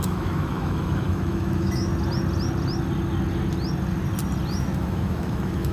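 A small bird chirping: a quick run of about five short high chirps about two seconds in, then two more a little later, over a steady low outdoor hum.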